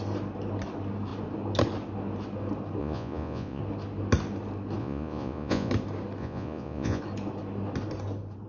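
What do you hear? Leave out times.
Metal fork and spoon scraping and clinking on a plate while stirring and twirling a noodle papaya salad, with a few sharper clinks standing out.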